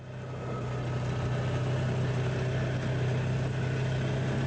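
Vehicle engine running steadily with a low hum as it drives along a dirt road, fading in over the first second.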